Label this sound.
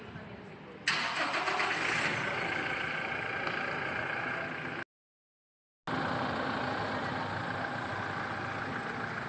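car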